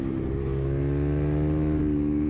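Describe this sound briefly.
KTM 500 EXC-F single-cylinder four-stroke engine with an FMF exhaust, ridden hard: the engine note climbs under throttle and drops at each gear change or roll-off, over and over.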